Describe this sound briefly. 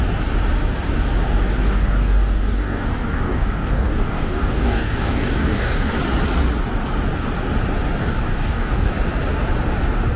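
Road traffic at a city junction: a steady rumble of engines and tyres, with several vehicles swelling louder as they pass close by.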